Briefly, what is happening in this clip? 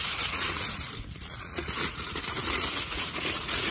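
Aluminium foil crinkling and crumpling as hands fold and wrap it into a food parcel, in irregular bursts of crackling rustle.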